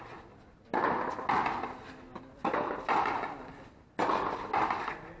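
Frontenis rally: strung rackets striking the hard ball and the ball smacking the fronton's front wall. Six sharp cracks in three pairs about half a second apart, each echoing off the walls.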